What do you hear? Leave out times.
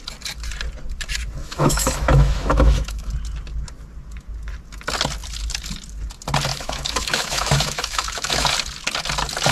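Steel hand tool knocking against a limestone and breccia wall to open natural cracks around a crystal pocket.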